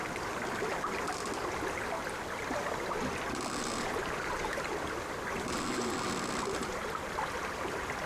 the trail of river Savasa. the place to walk with family in quarantine time